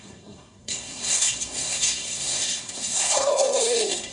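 Dried black beans rustling and rattling against the sides of a stainless steel pot as a hand stirs through them, sorting out small stones. It starts about a second in, and a brief falling tone of unknown source sounds near the end.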